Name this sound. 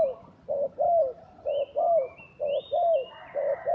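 dove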